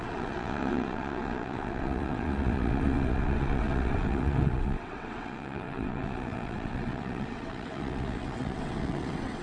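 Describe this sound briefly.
Heavy diesel engines of road-building machines (motor grader, road rollers, dump truck) running steadily under load.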